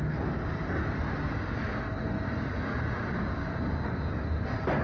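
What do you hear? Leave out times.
Wood-packet transport machinery with a hydraulic drive, running with a steady mechanical hum and rumble.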